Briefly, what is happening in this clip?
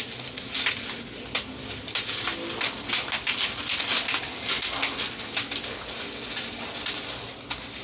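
Irregular clicks, taps and crinkles of a laptop LCD panel and its clear plastic wrapping being handled and fitted by hand, in scattered clusters with short pauses between them.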